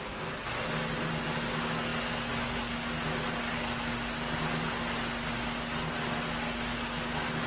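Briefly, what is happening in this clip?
Power tool's sanding disc spinning with a high motor whine and the hiss of steel pipe-wrench parts being ground against it.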